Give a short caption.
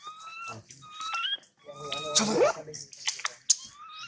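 Newborn macaque infant crying.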